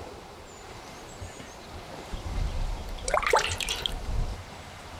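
Water drops falling into a rusty metal barrel full of water: a quick run of plinks and small splashes about three and a half seconds in, over a low rumble.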